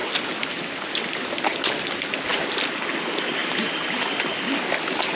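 Steady rushing of running water from a stream, with many short sharp clicks scattered through it.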